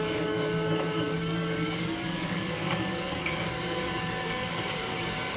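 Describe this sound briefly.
iRobot Scooba 230 robotic floor mop running.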